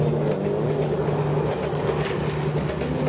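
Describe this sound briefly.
Battery-powered plastic toy train running.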